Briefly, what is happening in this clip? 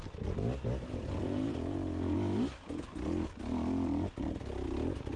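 Enduro dirt-bike engines revving hard in bursts as riders climb a rocky gully, with knocks and clatter of the bikes hitting rock.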